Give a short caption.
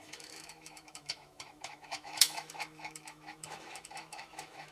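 Caulking gun squeezing out silicone sealant.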